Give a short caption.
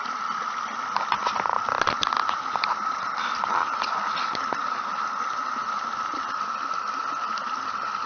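Steady high droning chorus of Brood X periodical cicadas over the rush of a flowing creek.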